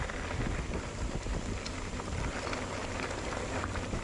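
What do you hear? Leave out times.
Mountain bike ride on a dirt trail: wind rushing over the microphone as a steady loud rumble, with many small knocks and rattles from the bike running over the ground.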